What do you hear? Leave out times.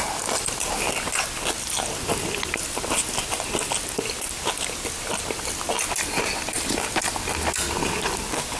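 Eating fresh rice-paper spring rolls filled with shrimp and lettuce: repeated bites and chewing, with many irregular sharp crunches and wet mouth clicks.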